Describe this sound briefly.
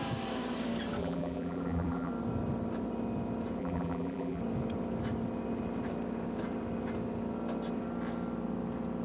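Kubota U35-4 mini excavator's diesel engine running steadily under load, driving a hydraulic brush cutter, with a whine that wavers up and down in pitch as the cutter works through reeds and grass.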